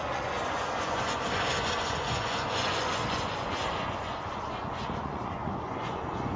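Gas turbine of a BVM Ultra Bandit RC model jet in flight overhead: a steady jet whoosh that swells a little in the middle of the pass.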